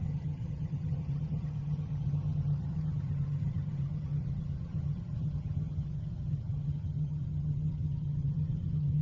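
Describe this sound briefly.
Meyers Manx dune buggy's engine idling steadily at a low, even pitch.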